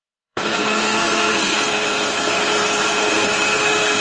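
Electric mixer grinder running at a steady speed, grinding onion, green chillies, coriander, ginger-garlic and whole spices into a paste: a loud, even whirr with a steady whine, starting abruptly about half a second in.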